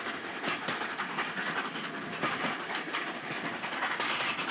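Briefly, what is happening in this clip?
Hunslet 0-6-0 saddle-tank steam locomotive working hard up a steep bank, heard from a carriage window, with the carriage wheels clattering over the rail joints. The sound holds at a steady level throughout.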